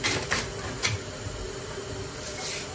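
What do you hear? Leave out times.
Knife peeling stringy skin off rhubarb stalks and cutting them on a plastic chopping board: faint scraping with a few short, sharp scrapes.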